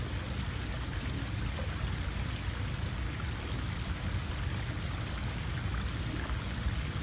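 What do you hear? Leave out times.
Water running steadily, an even rushing sound with a low rumble underneath and no breaks or single events.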